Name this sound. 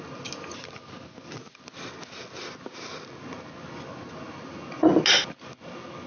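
tableware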